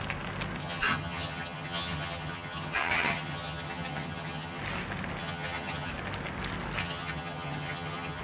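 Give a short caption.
Pork and vegetables frying in an aluminium wok with a steady low sizzle, while a metal spoon stirs them, scraping and knocking against the pan in three short clusters.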